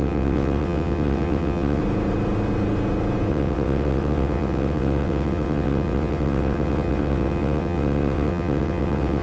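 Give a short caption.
Hughes 269C (Schweizer 300C) helicopter in low-level cruise, heard from inside the open-view cockpit. Its four-cylinder Lycoming piston engine and rotor make a loud, steady drone with a constant pitch.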